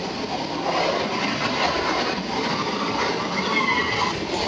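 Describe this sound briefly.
Go-karts running round an indoor track, the engines' drone filling the hall as karts pass and accelerate out of the corner.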